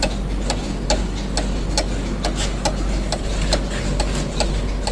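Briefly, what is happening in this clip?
Mechanical Swiss cuckoo clock with a farm-scene cow in place of the cuckoo, its pendulum escapement ticking steadily and quietly.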